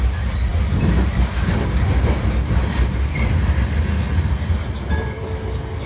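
Vienna tram running along its street track: a steady low rumble of the motor and wheels on the rails.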